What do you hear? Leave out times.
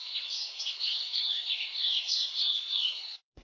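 Outdoor nature ambience.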